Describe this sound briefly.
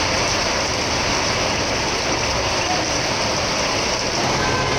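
Heavy rain pouring steadily, a dense even hiss.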